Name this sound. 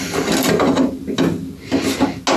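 angle grinder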